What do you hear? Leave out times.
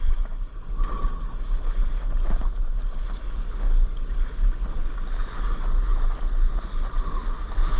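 Wind buffeting the microphone with a steady low rumble, over the rush and splash of sea water around a stand-up paddleboard crossing waves.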